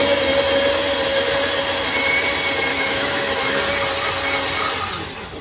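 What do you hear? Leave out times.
Portable bandsaw running and cutting through the plastic edge of a car dashboard, a steady motor whine mixed with blade cutting noise.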